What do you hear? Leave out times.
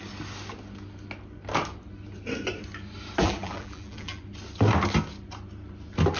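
Groceries being packed into a plastic carrier bag inside a cardboard box: the bag rustling and crinkling, with irregular knocks and clinks as tins, cans and packets are set down.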